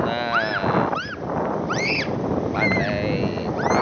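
Wind buffeting the microphone in a steady rush. Over it come about six short, high-pitched calls that each rise and fall within a second.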